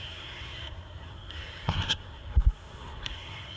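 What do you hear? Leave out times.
Refrigerator compressor, its shell opened and its oil drained, running dry with a faint steady electrical hum and buzz; it is labouring, starved of oil.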